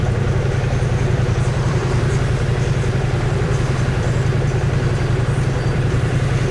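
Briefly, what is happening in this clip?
BMW C 650 GT maxi-scooter's parallel-twin engine under way with wind and road noise, its pitch falling as it slows.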